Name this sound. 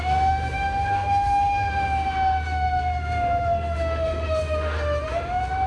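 siren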